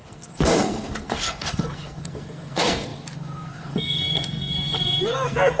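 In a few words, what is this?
balloon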